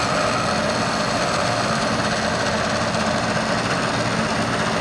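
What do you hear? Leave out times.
CNC milling machine running, its spindle and small end mill cutting a pocket in a metal plate.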